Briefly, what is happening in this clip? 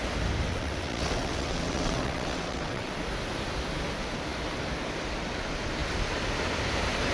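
Ocean surf breaking and washing steadily, with wind rumbling on the microphone.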